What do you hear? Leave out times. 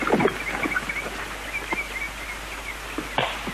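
Horses' hooves on dry dirt as riders come in and pull up, an irregular patter of knocks.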